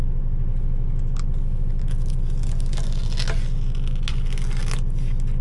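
Plastic film being peeled off a ready-meal tray, crinkling and tearing in a run of crackles through the middle, over a steady low hum.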